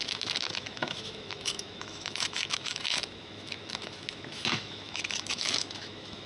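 A Donruss Soccer foil trading-card pack crinkling and tearing as it is opened, with paper cards rustling and a few sharp clicks.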